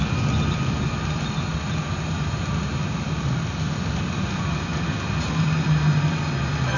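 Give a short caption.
Inside a moving Solaris Trolino 12 electric trolleybus.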